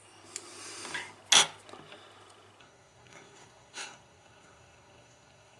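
Fly-tying scissors snipping off the tag end of the Fritz close to the hook: one sharp snip about one and a half seconds in, after a moment of rustling handling, with a short scrape a couple of seconds later.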